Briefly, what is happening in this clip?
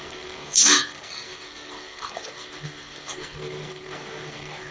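A small butane torch lighter being clicked.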